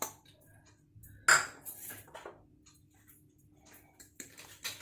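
Metal spoon scraping and tapping against small ceramic bowls while powdered ingredients are emptied into a mug: scattered light clicks and clinks, with one louder clink about one and a half seconds in.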